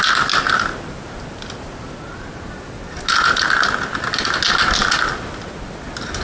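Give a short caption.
An aerosol spray can being shaken.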